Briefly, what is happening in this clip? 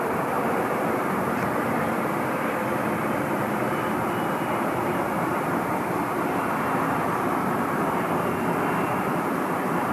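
Steady rushing noise on the deck of a ferry under way, with a faint low hum running through it.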